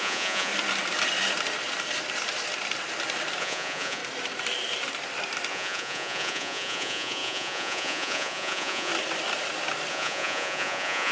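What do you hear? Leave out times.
Model railway train running past on the track.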